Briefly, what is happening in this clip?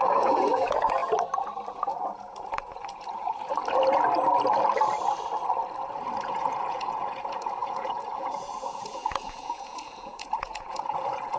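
Scuba divers' regulator exhalations heard underwater.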